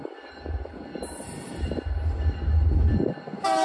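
Diesel freight locomotives approaching, their engines rumbling louder as they near, with a brief high-pitched squeal about a second in. Near the end the locomotive's air horn sounds loudly as a chord of several tones.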